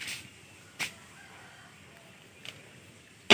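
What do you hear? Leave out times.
A curved hand blade chopping into a green bamboo pole, splitting it into slats: four sharp strikes at uneven intervals.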